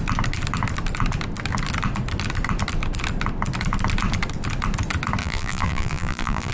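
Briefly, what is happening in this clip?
Continuous typing on a Medicine 60 custom mechanical keyboard fitted with Krytox-lubed Zealistotle switches in a PVD brass plate: a steady, dense stream of keystroke clacks with no pauses.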